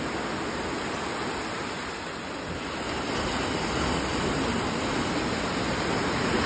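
Sea surf breaking and washing up a sandy beach, a steady rushing wash that swells louder in the second half as a wave breaks.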